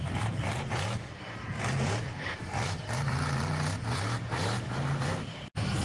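Monster truck engine revving hard as the truck drives across the dirt arena, its pitch surging up and down over and over. The sound cuts out for an instant about five and a half seconds in.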